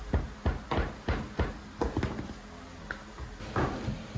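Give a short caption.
Wooden bread stamp (chekich) tapped again and again into a round of flat dough on a wooden board.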